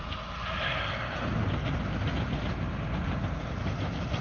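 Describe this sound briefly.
Tractor engine running under load while it pulls and drives a Jay-Lor vertical TMR feed mixer wagon, the mixer rattling and clattering steadily as it unloads feed along the bunk.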